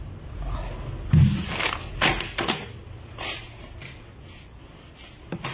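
Paper banknotes being gathered up off a table: a thump about one and a half seconds in, then a run of short rustles and knocks.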